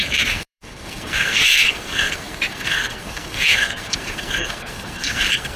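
Snowshoes crunching on packed snow in a walking rhythm, a crunch every second or so, with the sound cutting out completely for a moment just under half a second in.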